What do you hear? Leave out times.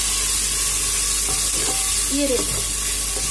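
Chopped tomato frying with sliced onions in an aluminium pressure cooker.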